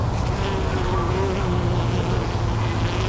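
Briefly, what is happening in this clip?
A bee buzzing in flight close by.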